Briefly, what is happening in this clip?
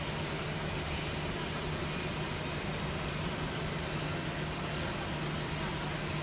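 Jet aircraft engines running steadily on an airfield.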